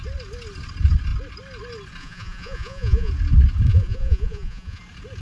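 A bird's warbling call of two or three notes, repeating about once a second, over irregular low rumbles that swell and fade.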